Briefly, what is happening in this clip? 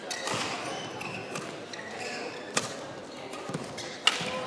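Badminton rackets striking a shuttlecock in a singles rally.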